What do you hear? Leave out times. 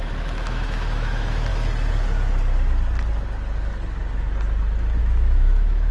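Dark Jeep SUV driving slowly past at close range.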